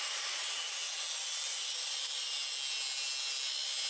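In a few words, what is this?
angle grinder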